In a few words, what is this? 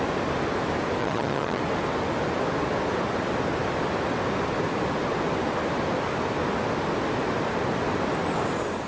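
water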